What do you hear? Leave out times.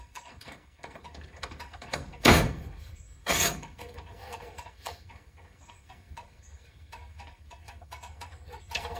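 Scattered knocks and clanks from handling saw blades on an aluminium extension ladder against steel barn siding.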